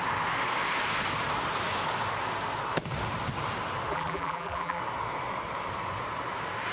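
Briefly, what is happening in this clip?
Steady road noise of motor vehicles.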